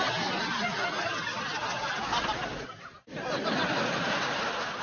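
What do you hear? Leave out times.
People snickering and laughing, with background chatter.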